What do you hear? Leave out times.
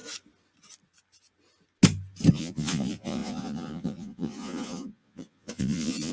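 Hands rubbing and smoothing paper, pressing a glued paper pocket flat onto a journal page in a series of rubbing strokes.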